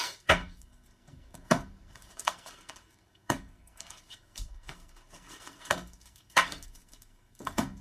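Scattered sharp clicks and knocks, one to two seconds apart, with some rustling: small handling noises near the microphone.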